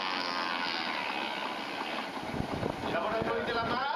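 A car engine running as the car moves off, with a man's voice shouting over it near the end.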